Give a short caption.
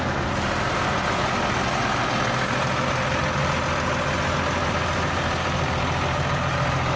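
Case Puma 230 CVX tractor's six-cylinder diesel engine idling steadily, a low even hum.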